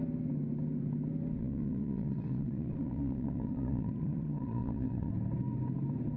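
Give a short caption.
T-72 tank's V-12 diesel engine running steadily as the tank moves.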